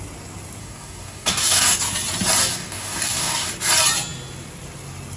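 Metal pizza peel scraping across the stone floor of a Dracarys Nero gas pizza oven in four short strokes as it slides under the pizza to turn it. The gas burners keep up a steady low rush underneath.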